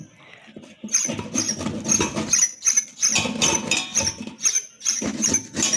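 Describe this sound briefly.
Carrots being grated by hand on a flat steel grater: a rasping scrape with each stroke.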